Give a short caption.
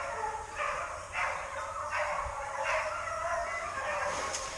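A pack of hunting hounds in full cry, many overlapping bays and yelps running on without a break as they chase wild boar.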